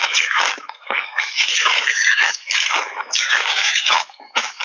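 Close-up chewing of shaved ice coated in matcha and milk powder: a rapid, irregular run of crisp crunches that thins out near the end.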